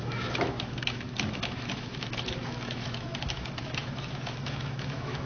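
Fast typing on a computer keyboard: a continuous run of quick key clicks over a low, steady hum.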